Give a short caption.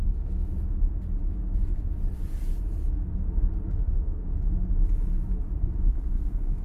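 Cadillac XT5 driving at highway speed: steady low rumble of road and engine noise.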